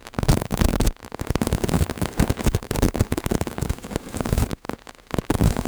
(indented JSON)
{
  "title": "Walking Holme Crackle",
  "date": "2011-04-19 02:31:00",
  "description": "Hanging a hydrophone in the jet of water.",
  "latitude": "53.56",
  "longitude": "-1.83",
  "altitude": "221",
  "timezone": "Europe/London"
}